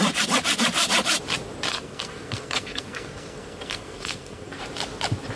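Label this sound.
wood cutting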